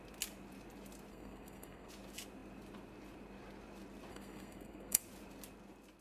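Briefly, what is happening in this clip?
Kitchen sounds of fresh rosemary sprigs being laid into a pot of pineapple chunks: a steady hum with a few sharp clicks and taps.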